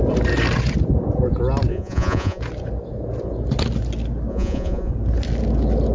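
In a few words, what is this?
roofing debris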